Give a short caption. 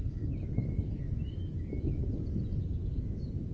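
Small birds chirping and twittering in the background over a steady low rumble on the microphone.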